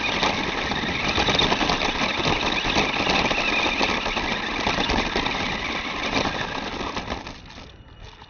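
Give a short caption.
Onboard sound of a 4x4 electric RC car driving over a sandy, stony beach: its motor and gearbox whine while the wheels and body shell rattle.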